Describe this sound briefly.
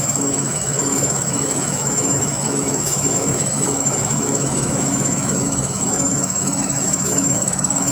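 Toilet roll and kitchen towel converting machine running.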